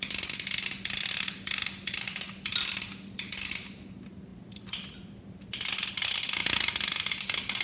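Plastic toy fishing rod reel cranked by hand, its ratchet clicking rapidly in a string of short runs, with one longer run about five and a half seconds in.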